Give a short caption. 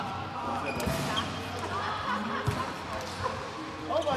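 Indoor volleyball being played in a large hall.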